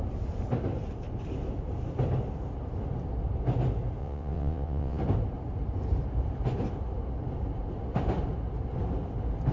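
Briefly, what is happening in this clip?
Hankyu 8000 series electric train running at speed, heard from inside the car: a steady rumble of wheels and running gear.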